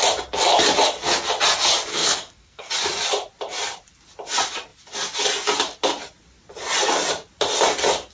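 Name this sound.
pencil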